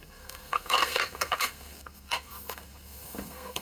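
Small hard craft supplies being handled and put away: a quick cluster of clicks and clacks about a second in, then one sharp click a little after two seconds.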